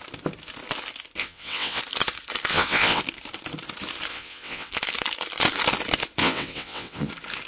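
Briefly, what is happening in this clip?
Crinkling and rustling of foil trading-card pack wrappers and cards being handled.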